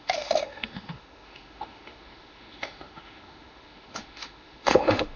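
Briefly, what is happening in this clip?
Handling noises of camp cooking: scattered clicks and knocks of a pan and utensils.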